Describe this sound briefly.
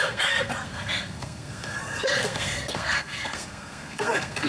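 Short gasps and strained breaths from people, broken by a few sharp knocks.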